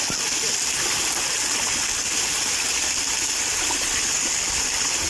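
Small rockery waterfall splashing steadily down over stones into a pond.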